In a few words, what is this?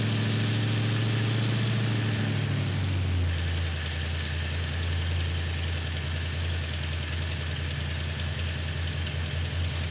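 car engine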